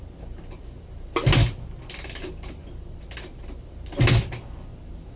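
Two kicks on the kickstarter of a 2004 Honda CRF250R, about three seconds apart, each a short burst as the four-stroke single turns over without firing because the fuel is still turned off.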